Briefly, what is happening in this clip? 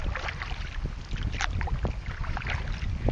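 Wind buffeting the microphone with a gusting low rumble, and choppy waves splashing against a kayak's hull in quick, irregular splashes.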